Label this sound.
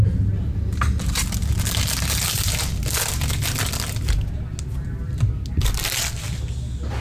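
card pack wrapper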